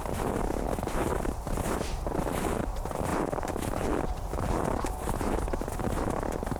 berlin, tempelhofer feld: grasland - the city, the country & me: grassland
cold and windy afternoon (-10 degrees celsius), snow walk, steps in the snow
the city, the country & me: december 4, 2010
4 December, 15:27